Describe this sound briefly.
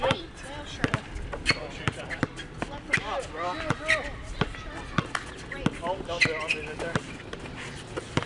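Basketball dribbled on an outdoor asphalt court, bouncing again and again, with sneaker steps and scuffs of players moving around it.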